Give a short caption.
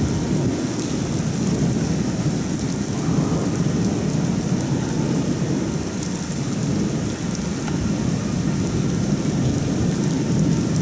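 Heavy rain pouring onto a paved street in a violent windstorm, with gusts buffeting the microphone. A loud, steady rush of noise with no pauses.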